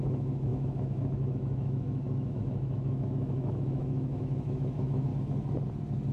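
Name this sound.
V8 engine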